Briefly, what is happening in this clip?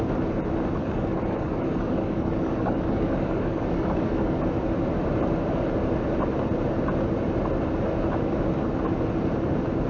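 A semi truck's engine and tyres droning steadily from inside the cab while it cruises down the road, with a constant low hum and no change in speed.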